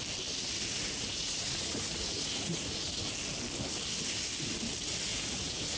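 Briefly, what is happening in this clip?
Hot butter sauce sizzling on freshly sliced steak: a steady, crackling hiss that slowly dies away.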